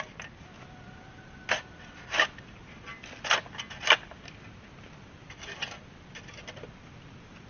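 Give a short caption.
Shovel blade chopping and scraping into wet red mud, a string of short sharp strokes at uneven intervals, sometimes two or three in quick succession.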